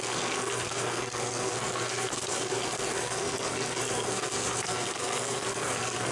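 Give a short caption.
Beef turnovers deep-frying in hot oil in a skillet: steady sizzling with fine crackling as the oil bubbles around the dough.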